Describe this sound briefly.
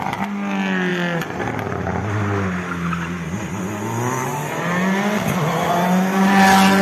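Rally car engines at full throttle: the pitch climbs and drops again and again as they accelerate and shift gears.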